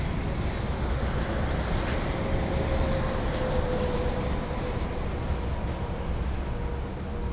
Ln., Sec., Guangfu Rd., East Dist., Hsinchu City - next to the highway
Standing next to the highway, traffic sound, Binaural recordings, Sony PCM D100+ Soundman OKM II